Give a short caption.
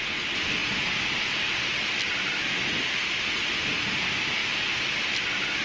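Steady, even rushing hiss of air in a Boeing 777 flight deck while the airliner taxis, with no tones or knocks in it.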